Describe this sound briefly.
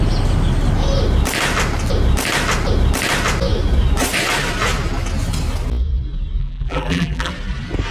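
Slingshot shooting: a few sharp, hissing snaps as the rubber bands are let go.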